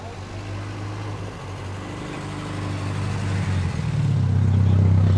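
A motor vehicle's engine running close by as a low, steady hum that swells about three and a half seconds in and eases off near the end.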